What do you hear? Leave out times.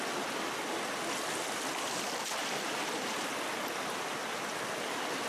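Fast-flowing muddy river rushing steadily around someone wading.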